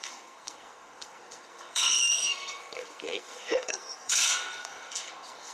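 Two loud rattling metallic scrapes, the first about two seconds in and the second just after four seconds, with light clicks and knocks between them.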